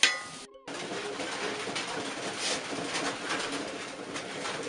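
Oil sizzling and crackling as dough pieces deep-fry in a metal wok, with a sharp metallic click of the spatula against the pan just after the start. A bird calls repeatedly over the frying.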